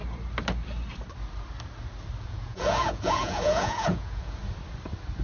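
Braided rope being pulled through drilled holes in a canoe hull, rubbing against the hull. A louder, squeaky rasp of rope dragging through a hole comes about three seconds in and lasts just over a second, after a couple of light clicks.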